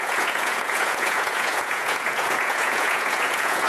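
Crowd applauding: many people clapping in a dense, steady patter.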